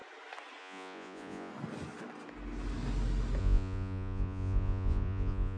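Low, steady rumble of wind buffeting the microphone as the camera moves, setting in about halfway through, after a faint click near the start.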